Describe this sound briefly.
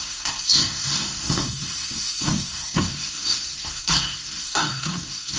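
Garlic, chili, ginger and chili paste sizzling in a little hot oil in a stainless steel pot, stirred with a spatula that scrapes and taps against the pot.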